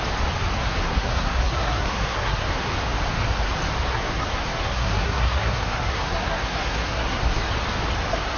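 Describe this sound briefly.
Thunderstorm: steady rain falling with a low rumble underneath.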